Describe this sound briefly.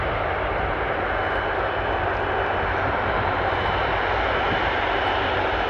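Airbus Beluga XL's twin Rolls-Royce Trent 700 turbofans at taxi power: a steady jet rumble with a high whine, slowly growing louder as the aircraft approaches.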